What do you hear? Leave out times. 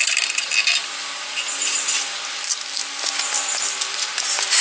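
Clicks and clatter of hands working plastic and metal parts on a small lawn mower engine.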